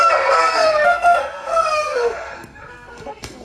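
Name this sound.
rooster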